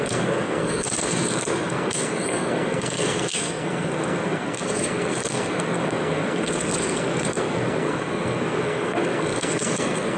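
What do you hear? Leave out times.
Kitchen knife slicing a red onion held in the hand, with onion pieces dropping into a stainless-steel mixer jar: scattered short snips and light taps over a steady low hiss.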